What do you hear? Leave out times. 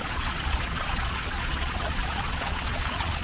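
Fountain's low, dome-shaped jet of water splashing steadily back into its basin. A faint low rumble runs underneath.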